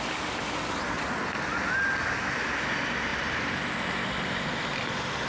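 Steady rush of splashing water from the Captain Arthur Phillip memorial fountain. A brief rising whistle sounds about one and a half seconds in.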